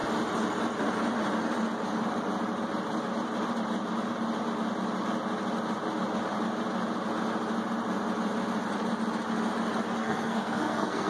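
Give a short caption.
International Harvester tractor engine running steadily as the tractor drives along, picked up close to the hood and upright exhaust stack.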